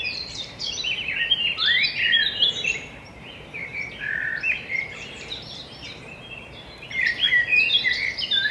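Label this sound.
cricket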